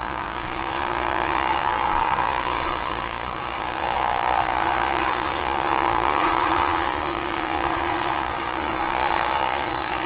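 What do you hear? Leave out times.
Airbus A330-200 airliner taxiing at low power, its turbofan engines running with a steady whine over a jet roar that swells and eases several times as the aircraft turns.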